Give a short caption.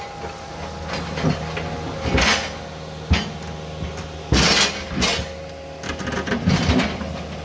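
Hydraulic excavator's diesel engine running steadily while the bucket digs and scrapes in rocky soil, with irregular clanks and knocks as the bucket strikes stone and earth.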